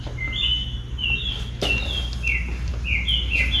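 A bird chirping repeatedly, short slightly falling high notes about three a second at shifting pitch, over a faint low steady hum.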